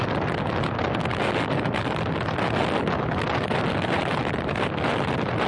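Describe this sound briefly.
Moped-class scooter riding at steady speed, its engine and CVT drive (fitted with a larger performance front variator and 8 g rollers) buried under loud, constant wind rushing over the handheld phone microphone.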